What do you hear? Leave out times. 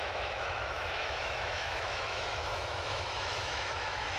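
Boeing 767-300's General Electric turbofan engines running hard in reverse thrust during the landing rollout: a loud, steady jet rush with thin high whines that drift in pitch.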